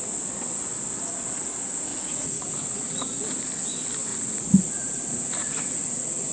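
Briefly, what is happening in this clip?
Steady high-pitched chorus of insects such as crickets, with scattered faint clicks and ticks and a few soft thumps.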